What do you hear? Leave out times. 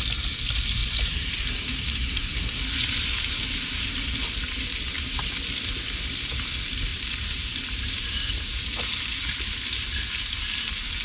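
Food sizzling in a frying pan over campfire embers.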